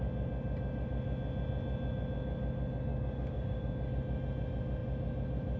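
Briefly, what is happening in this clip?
DRS Class 57 diesel locomotive's EMD 645 V12 two-stroke engine idling steadily while the locomotive stands, a low rumble with a steady whine on top.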